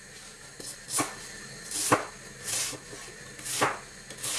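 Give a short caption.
A wide-bladed chef's knife chopping an onion on a bamboo cutting board.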